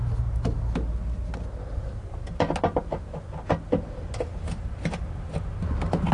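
Irregular clicks and knocks of a screwdriver working a hose clamp and of hands pulling a rubber air-intake hose off an air flow meter.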